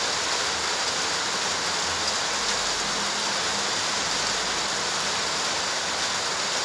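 Steady, even hiss with no distinct knocks or clicks.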